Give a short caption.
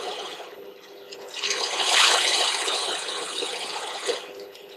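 Benchtop pillar drill running with a hole saw cutting into a block of hardwood: a steady motor hum under the rasping of the cut.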